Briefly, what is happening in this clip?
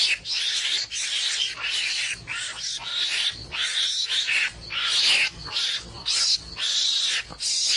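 Mongoose calls from a hunting lure recording: loud, harsh, rasping chatter in rapid short bursts with brief gaps, repeated over and over.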